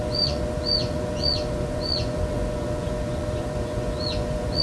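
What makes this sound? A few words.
chick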